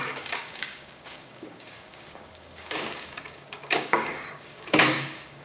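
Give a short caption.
Unpacking noise: plastic shipping wrap and packing straps being pulled off a crated table, with five or six irregular clatters and rustles.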